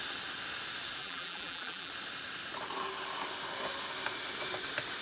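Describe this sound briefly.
Fluid extractor hissing steadily as it sucks old brake fluid out of the master cylinder reservoir through a hose.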